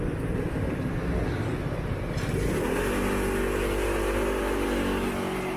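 Motor scooter engine pulling away: about two seconds in it revs up, rising in pitch, then holds a steady note and fades as it moves off. Steady street traffic noise runs underneath.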